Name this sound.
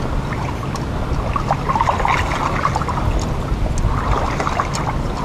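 fish splashing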